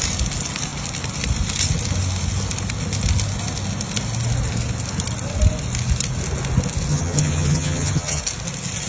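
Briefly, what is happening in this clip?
Western red oak logs burning in an open grill firebox, crackling and popping now and then over a steady low rumble.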